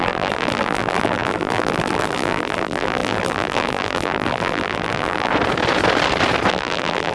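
Heavy wind buffeting the microphone at an open window of a moving train's carriage. The train's running noise is mixed in underneath, but the wind drowns out the locomotive.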